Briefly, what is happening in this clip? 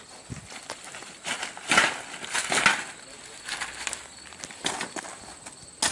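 Heavy blows struck against a glass window coated with security film: several sharp impacts.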